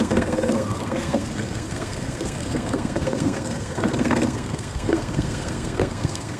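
Steady wind and lake-water noise around a small aluminum boat, with a few light knocks and a brief muffled voice about four seconds in.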